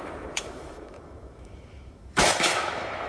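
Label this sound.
shotgun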